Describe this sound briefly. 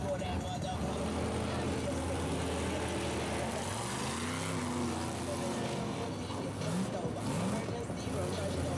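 Lifted mud trucks' engines revving hard, the pitch rising and falling again and again, as they plow through a mud pit, with mud and water churning under the tyres.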